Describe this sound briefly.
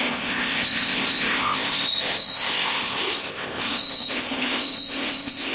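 Fiat-Allis AD20B crawler's Iveco diesel engine pulling steadily under heavy load while ripping deep into tough, rocky ground, its note slowly rising over the stretch. Short high metallic squeaks and occasional clanks from the crawler's running gear ride over it.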